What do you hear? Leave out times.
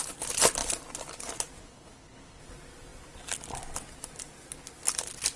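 Foil wrappers of trading-card packs crinkling and tearing as they are handled and opened by hand. The crackles come in irregular clusters with short quieter gaps between them.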